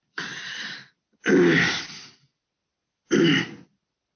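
A man's non-speech vocal sounds: a soft breathy exhale, then two short, louder vocal noises about two seconds apart.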